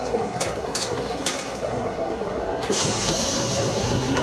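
Diesel railcar running slowly, heard from the cab: a steady rumble of engine and wheels, with a few sharp wheel clicks over rail joints early on. A steady hiss sets in about three seconds in.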